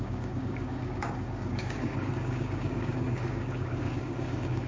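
Vegetable curry simmering in a non-stick pan on the stove, stirred with a metal spatula, over a steady low hum. A sharp tap of the spatula on the pan comes about a second in.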